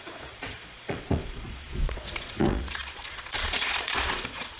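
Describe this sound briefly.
A Panini Illusions football card pack's foil wrapper being torn open and crinkled by hand.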